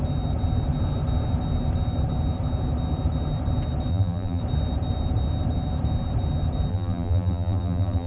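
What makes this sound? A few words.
truck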